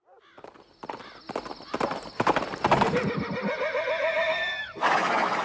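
Horse hoofbeats coming in and quickening, then a horse neighing for about two seconds, ending in a short burst of noise that cuts off suddenly.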